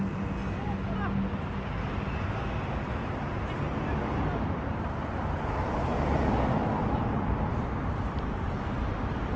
Avenue de la République, Bagnolet, France - Plan fixe